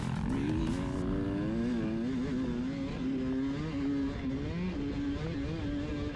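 Dirt bike engine running hard under the rider as the bike races along a motocross track. Its pitch dips right at the start, climbs with the throttle, wavers through a few throttle changes, then holds steady near the end.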